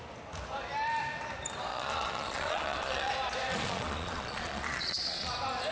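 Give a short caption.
Basketball being played in a large indoor sports hall: voices of players and onlookers calling out throughout, with the ball bouncing on the wooden court floor.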